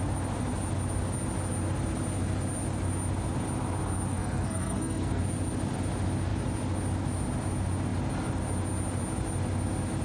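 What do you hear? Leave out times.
Steady low mechanical hum with an even hiss over it, constant throughout with no distinct events.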